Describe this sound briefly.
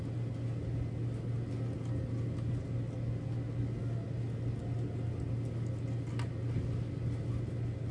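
A steady low mechanical hum, like a motor running, with faint scattered clicks from hands working cord and thread.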